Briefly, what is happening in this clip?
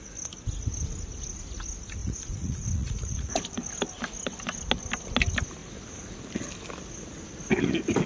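Insects chirping steadily in a high, pulsing trill.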